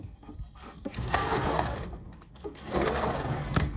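Sliding glass patio door rolling along its track twice, each run about a second long.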